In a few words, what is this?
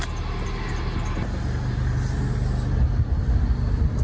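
wind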